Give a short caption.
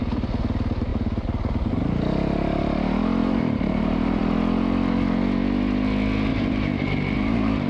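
Dirt bike engine running under way along a dirt road, its pitch rising and falling several times as the throttle is opened and closed.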